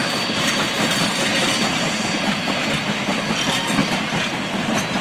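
Narrow-gauge wooden passenger coaches rolling past on the track, a steady running noise of wheels on the rails.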